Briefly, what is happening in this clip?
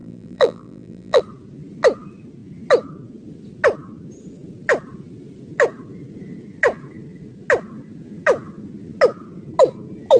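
Watercock calling.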